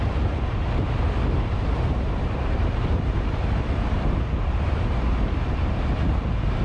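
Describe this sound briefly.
Steady wind rush blowing over the rider's camera microphone as an electric motorcycle cruises at about 77 mph, heaviest in the low end, with no pitch or rhythm to it.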